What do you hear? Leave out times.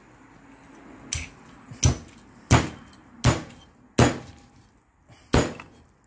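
Cleaver chopping through steamed bone-in chicken on a round wooden chopping block.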